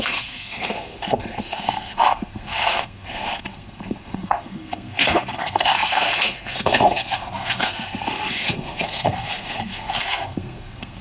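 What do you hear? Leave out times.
Paper rustling in short bursts as a magazine's pages are turned and handled, with a few sharp snaps of paper.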